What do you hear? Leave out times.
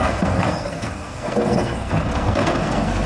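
Automated side-loading garbage trucks at the curb: diesel engines running and speeding up in several stretches, with repeated hisses from the air brakes.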